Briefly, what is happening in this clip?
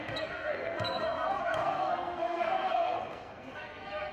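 Basketball bouncing on a hardwood gym floor during a game, with spectators' and players' voices throughout, all echoing in a large gymnasium.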